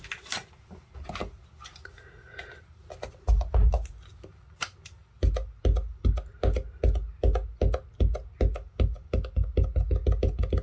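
An ink pad dabbed again and again onto a clear rubber-style stamp to ink it up: a run of short light taps, about three a second and quickening to about four a second near the end, after a single knock about three and a half seconds in.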